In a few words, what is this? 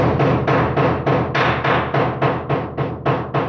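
toy drum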